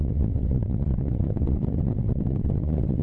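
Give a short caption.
Indian cruiser motorcycle running at a steady highway cruising speed, its engine and road noise mixed into a heavy, unbroken rumble of wind buffeting the microphone.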